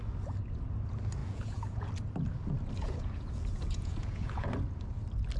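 Kayak paddle strokes, the blade dipping and splashing in the water, strongest twice, over a steady low rumble of wind on the microphone.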